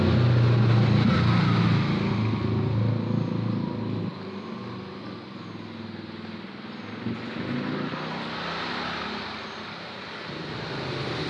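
A motor scooter's engine passing close and fading as it rides away, loudest about half a second in. Near the end another motorcycle's engine grows louder as it approaches.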